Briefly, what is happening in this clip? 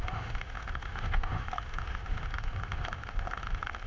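Wind rushing and rumbling over an action camera's microphone while riding fast down through deep powder snow, with a steady scatter of small ticks and crackles from snow spray hitting the camera.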